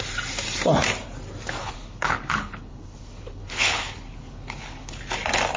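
Clear plastic blister packaging crackling and clicking as hand crimping pliers are worked out of it: scattered clicks and short rustles, with a sharp snap about half a second in.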